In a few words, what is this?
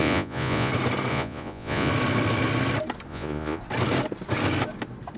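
sewing machine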